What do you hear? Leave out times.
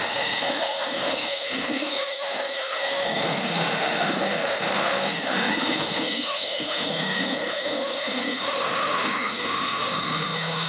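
Neva walk-behind tractor's petrol engine running steadily, driving a Zarya rotary disc mower whose spinning discs cut grass.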